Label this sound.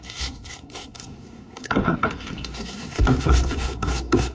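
brush scrubbing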